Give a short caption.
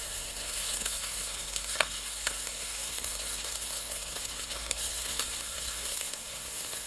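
Chicken-and-leek yakitori skewers sizzling over a charcoal grill: a steady hiss with scattered sharp pops.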